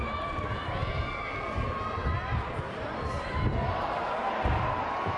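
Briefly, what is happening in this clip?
Boxing crowd shouting and cheering, with single voices calling out over the din.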